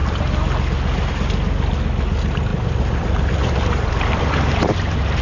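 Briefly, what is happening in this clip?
Small fishing boat's engine running steadily, with wind buffeting the microphone.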